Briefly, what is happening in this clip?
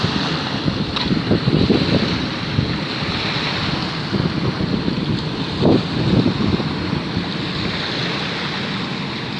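Small waves washing in over a pebble beach.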